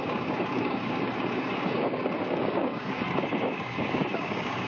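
Fire truck engine idling steadily close by, with wind buffeting the microphone and voices in the background.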